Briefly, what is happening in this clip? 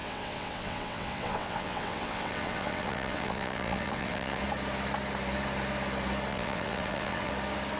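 Diesel engine of heavy earthmoving machinery running steadily, with a faint whine above the engine note.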